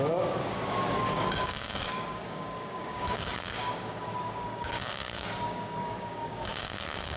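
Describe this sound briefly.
A wire-feed (MIG) welder's arc crackling and hissing as beads are laid on a steel-tube frame. One long continuous bead comes first.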